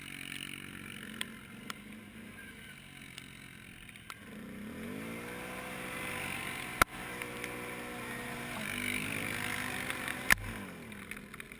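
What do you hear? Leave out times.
Single-cylinder ATV engines.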